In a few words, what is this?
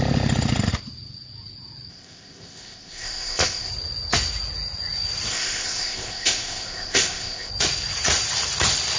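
knocking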